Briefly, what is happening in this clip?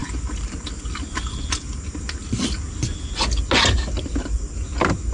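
Eating sounds: chewing and slurping spaghetti, with a bamboo fork knocking and scraping on a wooden plate in short, irregular strokes.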